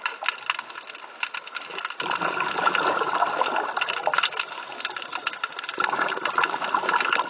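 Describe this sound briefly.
Underwater sound: a constant crackle of small sharp clicks.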